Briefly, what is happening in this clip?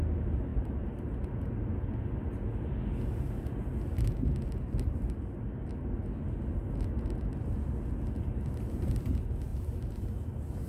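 Car driving on the road, heard from inside the cabin through a dashboard drive recorder.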